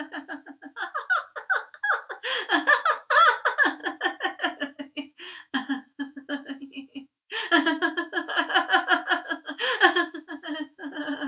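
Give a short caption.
A woman laughing heartily as a laughter-yoga exercise, deliberate laughter rather than a reaction to a joke: bouts of rapid ha-ha pulses with short pauses between them.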